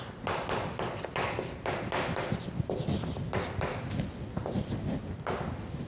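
Dry-erase marker writing on a whiteboard: about a dozen sharp, irregular taps as the tip strikes the board, thinning out near the end.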